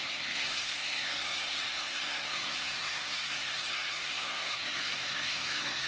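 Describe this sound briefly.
Log band saw running steadily: a constant low hum under an even whirring noise as its blade cuts lengthwise through teak logs pushed along the table.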